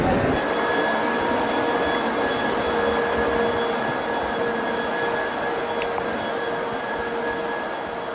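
Steady hum of a London Underground train standing at a platform: an even mechanical drone with a few thin, steady whining tones held over it.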